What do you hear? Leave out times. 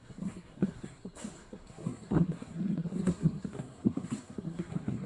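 Footsteps walking along the hard floor of a corrugated-steel-lined tunnel, an irregular run of short knocks.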